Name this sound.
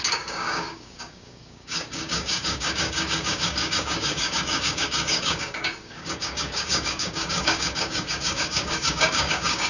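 file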